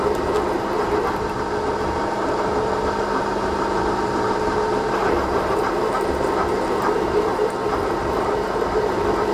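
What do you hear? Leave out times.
Milling machine spindle running while an end mill plunges into a 4140 steel back plate, cutting counterbores for bolt heads to a depth set on the quill. A steady hum and whine, with cutting noise throughout.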